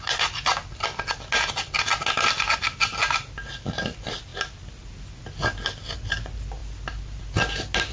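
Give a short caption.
Pressed powder eyeshadow being scraped and crumbled out of the pans of a plastic palette with a small spatula: dry scratching strokes coming in short, irregular bursts, with sharp little clicks among them.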